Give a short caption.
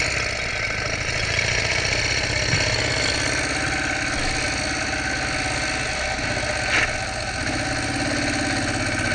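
Ural Tourist motorcycle's flat-twin engine running while ridden along a road, its note shifting up and down as the speed changes.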